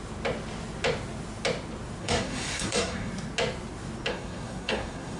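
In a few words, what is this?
strap wrench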